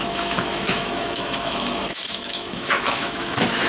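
Light clicks, rustles and small knocks of objects being handled and rummaged through by hand, with a busier flurry about two seconds in and another short one near the end.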